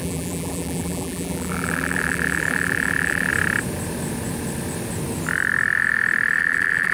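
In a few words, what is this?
frog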